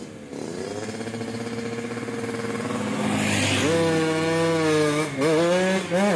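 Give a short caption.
Yamaha RX-King two-stroke single-cylinder motorcycles accelerating hard along the road, the engine pitch climbing and dropping back with each upshift.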